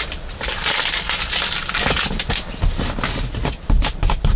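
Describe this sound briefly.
Close rustling and crinkling of an air mattress and its bedding being handled, full of small crackles and clicks, with a few dull low thumps.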